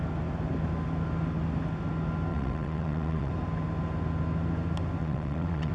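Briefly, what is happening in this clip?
Steady low drone of a large ship's engine passing close by, with a steady higher hum over it and a few brief clicks.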